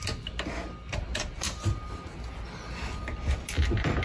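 Irregular metallic clicks and taps of a flat-blade screwdriver working a small hose clamp loose on an engine hose, with the hose being handled near the end.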